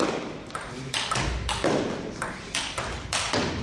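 Table tennis rally: the ball clicking sharply off the rackets and table in quick succession, about two hits a second, each with a short echo in the hall.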